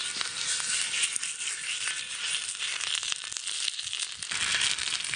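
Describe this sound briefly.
A lump of fat rubbed over a hot steel harrow-disc griddle, sizzling and crackling as it greases the heated metal before cooking.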